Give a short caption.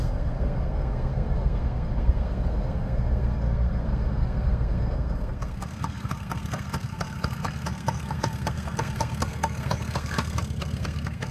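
Steady low rumble of a moving vehicle heard from inside the cab.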